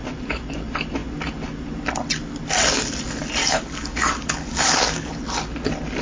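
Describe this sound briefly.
Crunching of breaded fried king prawns as they are bitten and chewed.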